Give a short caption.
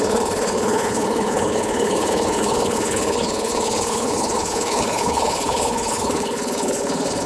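Anest Iwata CROWN 2 hp belt-driven reciprocating air compressor running steadily, its electric motor driving the piston pump.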